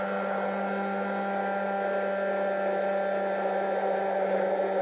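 Hand-held stick blender running at a steady pitch in a plastic jug, whisking egg white and yogurt as oil is poured in to emulsify them into a mayonnaise.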